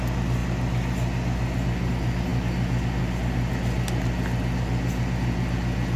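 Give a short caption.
Steady low mechanical hum, unchanging throughout, with a few faint ticks over it.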